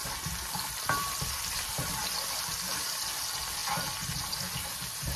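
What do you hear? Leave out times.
Garlic, oregano, chicken bouillon and cubanela pepper frying in hot oil in a caldero: a steady sizzling hiss. A wooden spoon stirring the mix gives scattered light scrapes and taps against the pot.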